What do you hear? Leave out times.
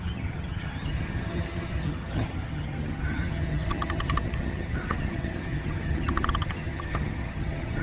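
Outdoor ambience of birds calling, including crow-like caws, over a low wind rumble on the microphone.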